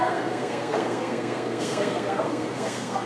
Vassar College, Raymond Avenue, Poughkeepsie, NY, USA - Deece
Recorded inside the ACDC (Deece) at around 11 AM on Monday morning. Recorded with an iPhone